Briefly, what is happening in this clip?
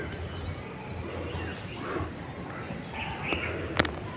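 Rural outdoor ambience: a steady, high-pitched insect drone with scattered faint bird calls, and a few sharp clicks.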